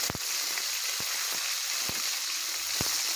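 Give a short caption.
Turmeric-rubbed rohu fish pieces frying in hot oil in a kadai: a steady sizzle with frequent crackling pops of spattering oil.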